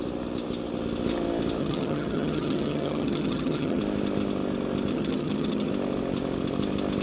heiligenhaus, angerweg, motorsäge
motorsäge bei der beseitigung von sturmschäden im frühjahr 07
soundmap: nrw
project: social ambiences/ listen to the people - in & outdoor nearfield recordings